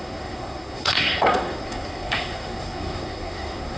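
Snooker cue striking the cue ball about a second in, followed shortly by another sharp click of ball on ball. A fainter knock comes just after two seconds.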